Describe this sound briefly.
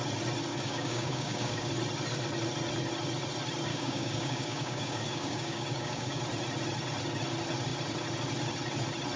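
Bench drill press running steadily with a black bristle brush wheel spinning in its chuck, a cast-iron engine piston held against the brush to clean its surface.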